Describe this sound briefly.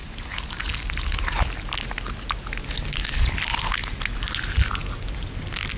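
A spatula folding fried potatoes and onion into beaten egg in a glass bowl: faint, irregular wet squelching with scattered clicks and taps.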